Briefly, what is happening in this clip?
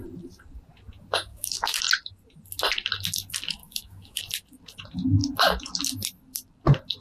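Baby civet chewing and smacking as it is hand-fed, with many wet mouth clicks and bites.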